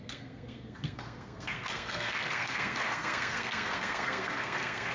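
Audience applause: a few scattered claps, then the crowd breaks into steady clapping a little under two seconds in.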